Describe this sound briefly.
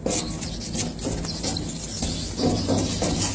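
A man shadow boxing: his feet shuffle and scuff on the deck and he breathes out sharply with his punches, in irregular short bursts, over a steady low hum.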